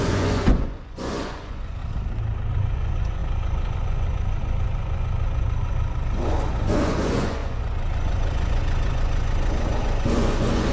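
Car engine idling steadily, with several brief rushes of noise over it.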